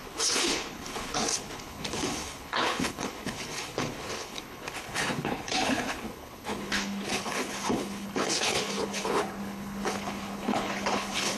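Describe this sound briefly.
Cardboard shipping box being opened by hand with a cutter.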